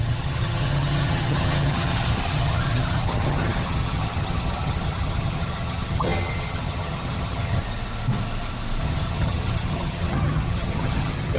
Taxiarchon, Corfu, Greece - Taxiarchon Square - Πλατεία Ταξιαρχών
Birds tweeting. Cars passing by. Even though there is not any street nearby, the engine sound levels are high.